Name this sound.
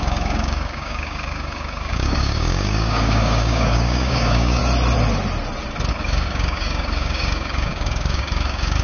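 tractor engine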